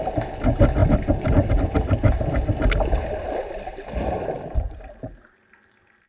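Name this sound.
underwater bubbles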